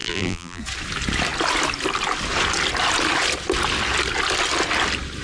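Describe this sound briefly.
Water sloshing and trickling as leafy greens are swished by hand in a plastic basin, mixed with long breathy rushes of air from someone blowing on a small wood fire to make it flare up. A few sharp clicks come through.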